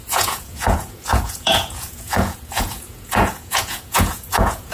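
A utensil mixing broth-soaked cornbread dressing in a bowl, knocking and scraping through the mix in regular strokes, two to three a second.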